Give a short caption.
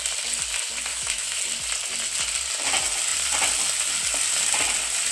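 Green peas and chopped capsicum sizzling steadily in mustard oil in a metal kadai.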